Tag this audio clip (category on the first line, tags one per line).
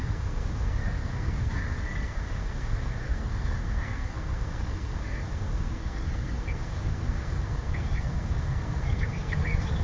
Soundscapes > Nature
meadow
alice-holt-forest
raspberry-pi
phenological-recording
soundscape
natural-soundscape
field-recording
nature